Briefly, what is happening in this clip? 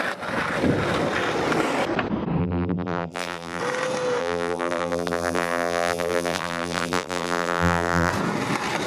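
Skateboard wheels rolling on rough concrete, broken by many sharp clacks of the board popping and landing during tricks.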